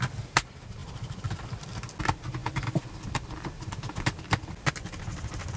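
Light, irregular clicks and taps of hands and a small screwdriver handling a laptop's plastic bottom case.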